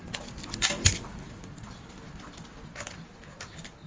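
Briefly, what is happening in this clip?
Sparse, quiet clicks and rustles of small items and packaging being handled while packing orders.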